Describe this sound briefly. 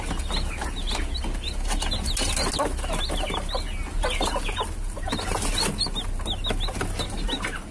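A brood of chicks peeping continually in short high cheeps while they and a hen peck grain off a plastic feeding tray, with many light clicks of beaks tapping the plastic.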